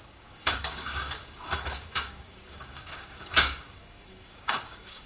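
Plastic model train cars being handled and lifted off the HO track: a handful of light clicks and knocks with dull thuds, the sharpest a little past the middle.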